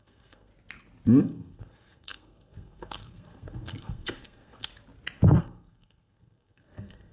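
Close-miked eating sounds: two people chewing and biting soft agege bread, beans and plantain, with wet mouth clicks and smacks. There is a brief hum about a second in and a louder short burst a little past halfway.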